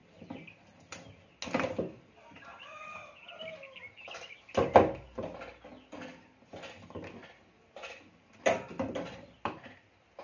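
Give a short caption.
Scattered clicks and knocks from table-fan wires and a small capacitor being handled.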